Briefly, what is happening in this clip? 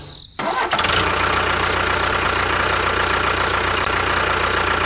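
Tractor engine running in several abruptly cut stretches.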